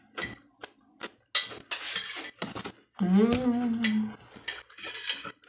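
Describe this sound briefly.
Metal fork clinking and scraping against a glass plate, between bouts of close-up chewing of food.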